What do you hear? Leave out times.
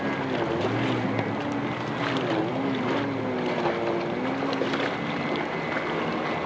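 Jet ski engine running.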